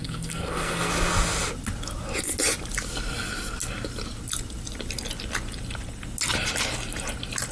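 A person chewing a soft noodle-and-ground-meat dish close to the microphone, with scattered short wet mouth clicks and smacks about once a second.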